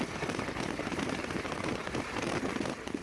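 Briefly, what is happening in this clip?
Wind buffeting the microphone of a phone filming from a moving vehicle, in uneven gusty crackles over steady road noise.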